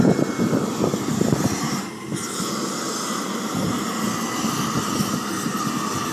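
Wind buffeting the microphone in gusts, easing about two seconds in and leaving a steady outdoor hiss with a faint high whine.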